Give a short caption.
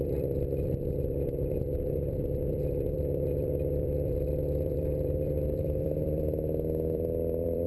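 Triumph sports car engine heard from inside the cabin during an autocross run.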